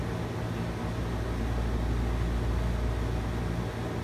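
Steady low hum and hiss of room tone, with no distinct sounds.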